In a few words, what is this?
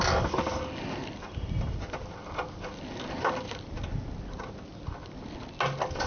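tin snips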